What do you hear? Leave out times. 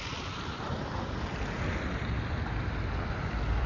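Street ambience of road traffic and wind buffeting the microphone.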